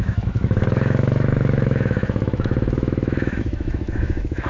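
Yamaha WR155R trail bike's single-cylinder engine running under throttle. The revs rise about half a second in and hold for a few seconds, ease off, then pick up again near the end.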